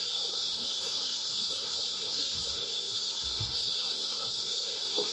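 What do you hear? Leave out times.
Steady high-pitched chirring drone of insects, unchanging throughout.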